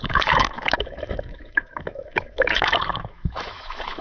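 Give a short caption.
Water gurgling and sloshing as a freediver surfaces and swims to the side of a small boat, with several irregular splashes.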